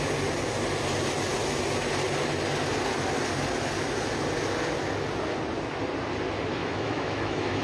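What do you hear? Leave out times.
A field of dirt late model race cars with 604 crate V8 engines running together around the track, a steady, dense, loud engine noise with no breaks.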